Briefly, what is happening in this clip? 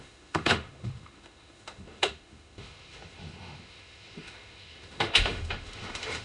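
Household handling noise: scattered sharp knocks and clatters.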